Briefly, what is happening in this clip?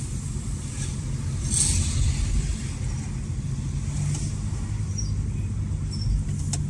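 Honda Accord 3.5-litre V6 with its muffler deleted.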